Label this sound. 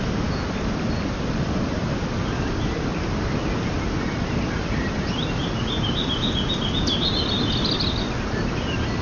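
birds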